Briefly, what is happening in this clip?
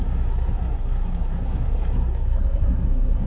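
A vehicle engine running steadily with a low, even drone, while a load of round hay bales is being hauled.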